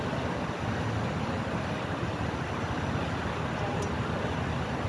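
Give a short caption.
Steady rumble and rush aboard the SS Badger car ferry as it docks: the ship's machinery running and water churned at the stern, holding level with no sharp events.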